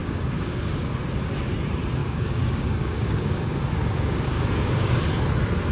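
Forklift engine running as the truck drives closer, a steady low rumble that slowly grows louder, with motorbike and truck traffic on the road.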